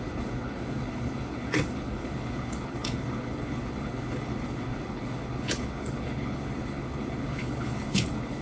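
Plastic housing of a Sony WM-FS495 Walkman being handled and pressed together: one sharp click about one and a half seconds in, then a few fainter clicks and taps, over a steady low hum.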